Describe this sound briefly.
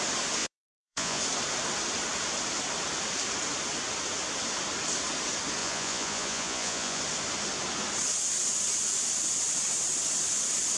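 Steady rain falling on leafy trees, an even hiss.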